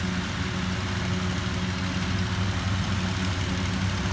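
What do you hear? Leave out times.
Massey Ferguson 9500 tractors and a tractor-driven forage harvester running steadily while chopping maize.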